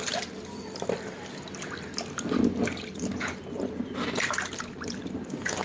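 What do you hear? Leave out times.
Water balloons squeezed and sloshed by hand in shallow water, with splashing and dripping throughout.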